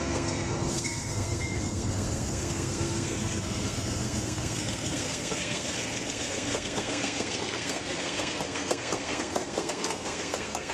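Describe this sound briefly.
Amtrak Southwest Chief passenger train approaching at speed, its sound growing steadily louder.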